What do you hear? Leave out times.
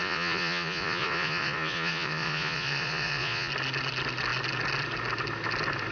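Motorcycle engine under way.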